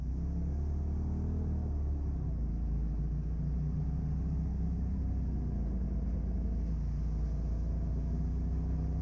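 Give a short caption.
Side-by-side UTV engine running under throttle on a rough trail, its revs rising and falling over and over with a heavy low rumble, heard from inside the open cab.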